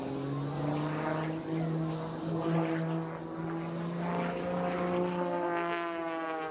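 Edge 540 aerobatic plane's engine and propeller running at high power as it dives out of a spin and pulls out. The pitch rises about half a second in, holds steady, then falls near the end.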